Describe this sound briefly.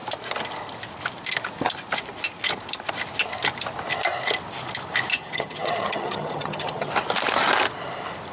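Ratchet and socket extensions clicking and clinking in short irregular runs as the starter's lower mounting bolt is worked loose, with a few louder metallic knocks.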